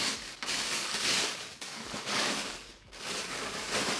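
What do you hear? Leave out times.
Crinkly packaging rustling and crackling as it is handled, in several long swells, while a TV is unpacked.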